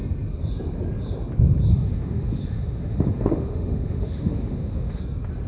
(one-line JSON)
{"title": "Linden, Randburg, South Africa - New Year Celebrations in suburban Johannesburg 2022", "date": "2021-12-31 23:56:00", "description": "New Year 2022. EM 172's on a Jecklin Disc via SLC-1 to Zoom H2n", "latitude": "-26.14", "longitude": "28.00", "altitude": "1624", "timezone": "Africa/Johannesburg"}